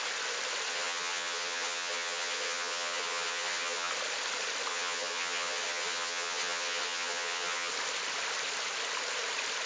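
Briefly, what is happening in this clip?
Small woodland stream running over a low cascade: a steady, even sound of flowing and splashing water.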